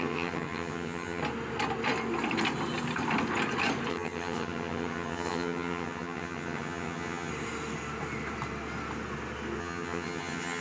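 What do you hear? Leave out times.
JCB tracked excavator's diesel engine running steadily under hydraulic load while the steel bucket scrapes and knocks through gravelly spoil.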